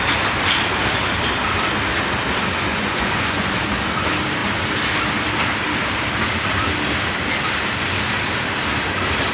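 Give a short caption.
Freight train tank cars rolling past: a steady noise of steel wheels on the rails, with repeated clicks as the wheels cross rail joints.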